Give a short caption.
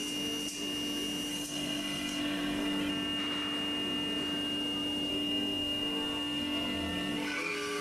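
Spindle of a Promax Falcon CNC aluminium-profile machining centre running with a steady whine while its disc cutter mills a 45-degree notch into an aluminium profile.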